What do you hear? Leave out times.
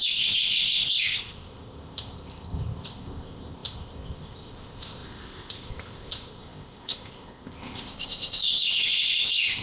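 Shrill outdoor wildlife calls.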